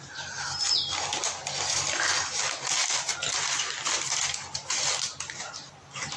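Paper burger wrapper rustling and crinkling as the burger is handled and lifted out by hand, in a run of irregular crackles that dies down near the end.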